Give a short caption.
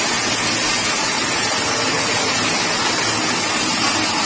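Toroidal coil winding machine running, its ring and rollers spinning as enamelled copper wire is fed onto the ring.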